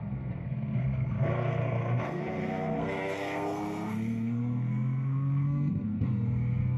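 Rally car engine revving hard as the car drives past at speed, its pitch climbing, loudest about two and a half seconds in, then dropping at a gear change about five and a half seconds in as the car pulls away.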